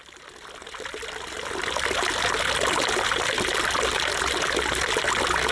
Rte d'Aix, Chindrieux, France - Bassin fontaine
Le bassin fontaine de la côte de Groisin, sauveur des cyclistes assoiffés. Construit en 1912 c'est l'année de la publication du "manifeste des bruits" par Luigi Russolo.